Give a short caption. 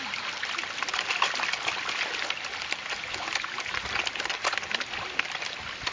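A dense shoal of carp thrashing and feeding at the pond surface.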